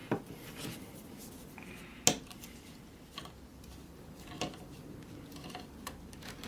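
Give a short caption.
Small steel parts clinking as a nut and washers are fitted and turned by hand onto a bolt.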